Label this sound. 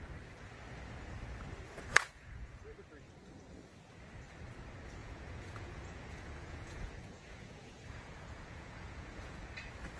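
softball bat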